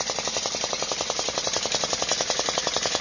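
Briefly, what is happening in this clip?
Flame-licker vacuum hot air engine of a model helicopter kit: a few separate clicks.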